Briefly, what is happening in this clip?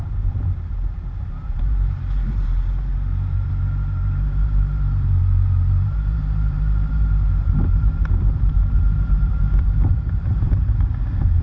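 Low rumble of wind buffeting and tyre noise at a bumper-mounted camera as a vehicle drives over a dirt and gravel road, growing louder as it picks up speed, with a few scattered knocks from the road surface.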